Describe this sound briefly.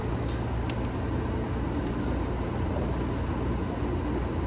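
KRT 8000 series diesel railcar's IHI 296 hp diesel engine working under load as the railcar pulls away and gathers speed, heard from the driver's cab.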